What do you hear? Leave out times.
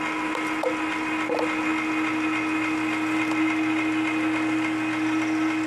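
An antenna rotator's electric motor hums steadily at one pitch while it turns a roof-mounted Wi-Fi dish.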